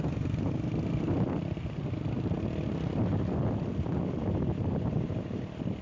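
Fast brown floodwater rushing and churning over a submerged road, a loud, steady wash of noise, with wind buffeting the microphone.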